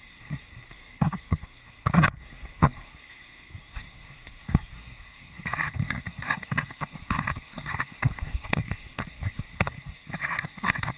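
Irregular knocks, scrapes and rubbing on a GoPro's waterproof housing as its wearer clambers up wet rocks, sparse at first and then dense from about halfway, over the steady rush of a waterfall.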